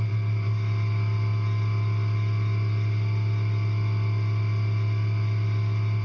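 CNC milling machine running steadily while its spindle engraves a logo into the top of a part: a constant, unchanging hum with fainter higher tones above it.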